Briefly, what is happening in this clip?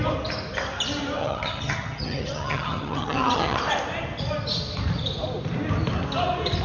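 A basketball being dribbled on a hardwood gym floor during play, with many short sharp bounces. Indistinct voices of players and spectators echo in a large gymnasium.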